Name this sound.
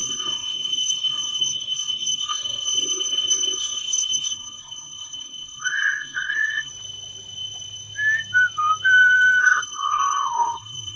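whistling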